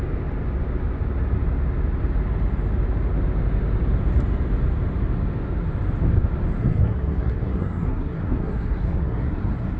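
Steady low rumble of tyres and engine heard from inside a moving car.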